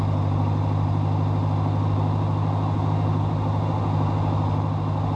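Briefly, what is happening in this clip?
Engine and exhaust of a 1956 Chevrolet pickup running under way, its low note rising and falling with the throttle, heard from a camera mounted on the outside of the truck with road and wind noise.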